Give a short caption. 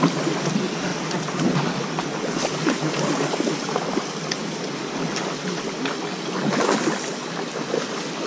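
Steady rushing outdoor background noise with scattered faint ticks and clicks.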